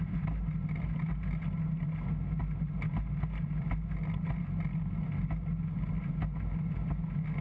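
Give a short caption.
Ultralight aircraft's piston engine and propeller running steadily, heard from inside the open-frame cockpit with a strong low hum.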